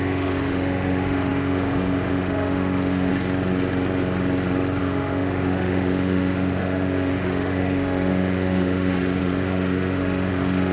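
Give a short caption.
Webb petrol walk-behind rotary lawnmower running at a steady, even engine speed while cutting grass.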